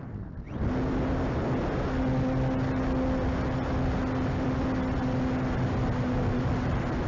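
Electric motor and propeller of an E-flite Corsair RC plane, picked up by a camera on the plane itself: the motor throttles up about half a second in and holds a steady hum under a loud rush of wind and prop wash on the microphone.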